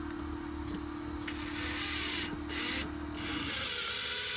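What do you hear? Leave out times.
Cordless drill/driver driving stainless steel screws through a hose faucet's mounting flange into the wall.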